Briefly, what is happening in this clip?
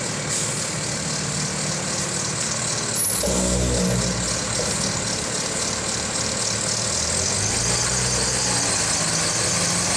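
Diesel engine of a 2008 Freightliner M2 106 rear-load garbage truck running as the truck drives past and turns on wet pavement.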